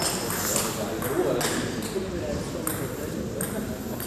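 Table tennis ball in a doubles rally, struck by bats and bouncing on the table: a handful of sharp, irregular knocks, with echo from the sports hall.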